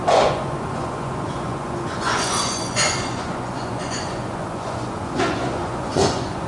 La Vila de Gràcia, Barcelona, Spain - Patio Sounds, water, distant traffic, kitchen
sound of a very small "Patio" / backyard